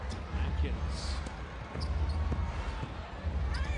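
Basketball being dribbled on a hardwood court during live play, short bounces over a steady low arena rumble.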